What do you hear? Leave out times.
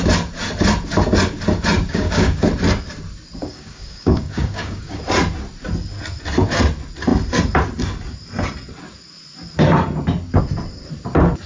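Hand bow saw cutting through a wooden board in quick back-and-forth strokes. A few wooden knocks come first.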